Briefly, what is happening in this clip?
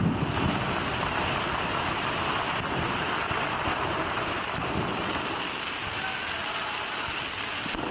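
Aerial fireworks going off in a continuous dense crackle of many small popping stars.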